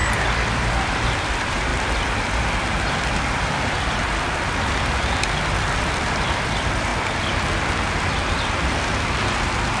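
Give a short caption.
Airbus A319 jet engines running, a steady low rumble with no rise or fall in pitch.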